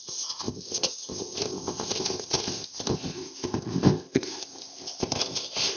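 Irregular rustling and light knocks and taps of packaging being handled as a boxed enameled cast iron Dutch oven is unpacked.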